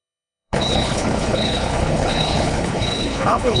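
Wind and road rumble on a bicycle-mounted camera climbing a cobbled street, cutting in suddenly after a moment of silence, with a faint high squeak repeating about every 0.7 s. A voice calls out near the end.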